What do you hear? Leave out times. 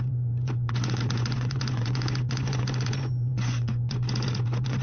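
Keystrokes of typing, rapid irregular clicks in runs broken by short pauses, over a steady low hum.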